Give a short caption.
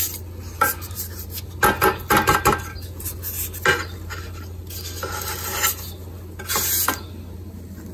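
Thermomix spatula scraping creamed butter and brown sugar down the sides of the stainless steel mixing bowl.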